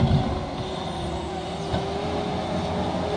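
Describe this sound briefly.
Case TV450 compact track loader running under load as it pushes and grades dirt, its engine and drive whine rising and falling in pitch as the load changes.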